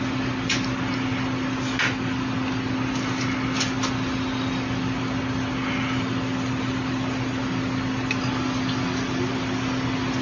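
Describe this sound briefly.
Steady low hum of refrigeration and air-handling machinery, with a few light clicks.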